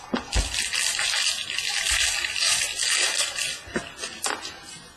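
Crinkling and rustling of a trading-card pack wrapper being handled and opened, with a few light clicks and taps from cards and plastic card holders.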